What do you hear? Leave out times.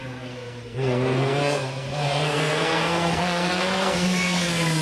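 Historic rally cars racing past one after another on a closed stage. The first car's engine note falls away as it leaves.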